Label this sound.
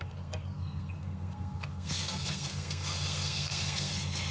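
tire valve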